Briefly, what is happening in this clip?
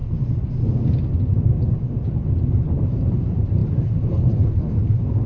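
On board a Metro Cammell electric multiple unit train on the move.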